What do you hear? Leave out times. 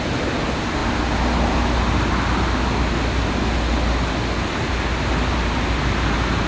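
Steady outdoor background noise with no distinct event.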